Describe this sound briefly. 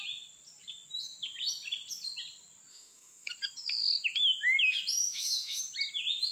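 Oriental magpie-robin (kacer) singing bursts of quick, varied whistled phrases full of mimicked notes (isian).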